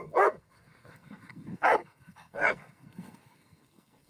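A dog barking at a ball held in a ball launcher: two barks in quick succession at the start, then two more, about two seconds and two and a half seconds in.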